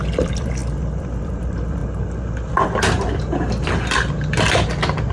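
Water poured from a cup into a stainless-steel Instant Pot of stew, then a wooden spoon stirring it and knocking sharply against the metal pot several times in the second half.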